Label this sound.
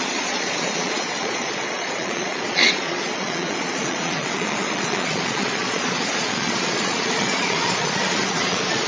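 stream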